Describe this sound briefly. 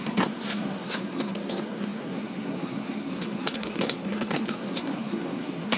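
Irregular light clicks and taps of hands working a hot glue gun and handling and pressing down a rhinestone mesh sheet, over a steady low hum.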